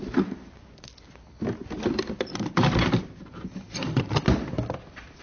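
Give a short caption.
Hard motorcycle saddlebag being handled and taken off the bike: scattered clicks, knocks and light rattles from its lid and latches.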